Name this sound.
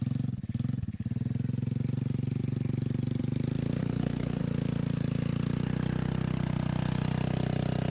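quad bike engine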